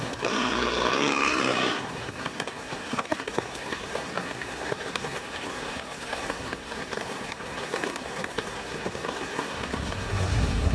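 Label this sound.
deer call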